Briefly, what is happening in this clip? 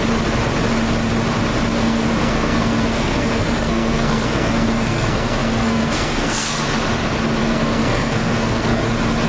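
R160B subway car with Siemens propulsion running on the rails: a steady loud rumble of wheels and car noise.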